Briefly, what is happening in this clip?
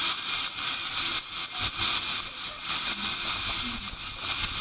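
Ultrasonic dental scaler running against the teeth, a steady high whine over the hiss of its water spray and the saliva ejector's suction, with a faint rapid chatter as the tip breaks calculus off the tooth surfaces.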